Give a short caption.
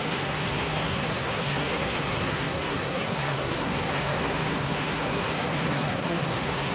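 AiPower high-pressure washer running.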